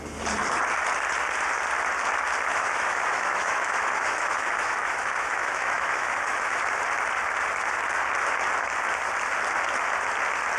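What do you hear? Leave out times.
Sustained audience applause.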